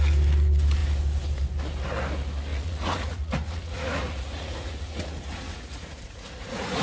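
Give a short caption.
Wet paste of cleaning powder and liquid cleaner squeezed and worked by hand.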